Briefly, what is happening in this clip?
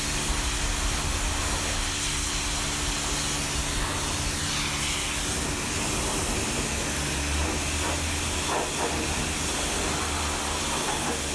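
Pressure washer spraying: a steady hiss of water jet over the machine's steady motor hum.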